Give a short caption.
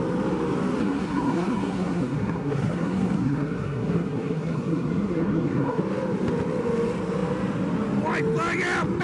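A field of winged sprint cars' V8 engines running at race pace on a dirt oval, several engine notes overlapping and their pitch rising and falling as the cars go through the turns and past.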